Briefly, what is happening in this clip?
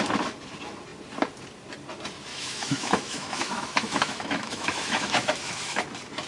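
Sheet of paper rustling and crinkling as it is pressed and creased against a van's wheel arch to make a panel template, with irregular crackles and small taps.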